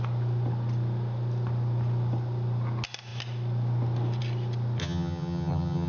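A steady low hum, like a motor running, with scattered sharp clicks and a short cluster of clicks about two and a half seconds in.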